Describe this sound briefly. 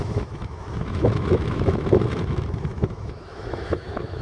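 Steady tyre and wind noise from inside a car driving on a wet road, with scattered light taps.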